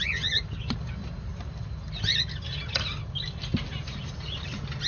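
Cockatiels in a nest box giving short, high, wavering squeaky chirps in four brief bursts, with a few light knocks and a low rumble from handling.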